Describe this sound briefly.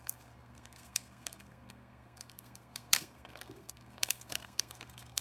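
Thin plastic packaging crinkling and crackling as it is handled and opened by hand, in irregular sharp crackles.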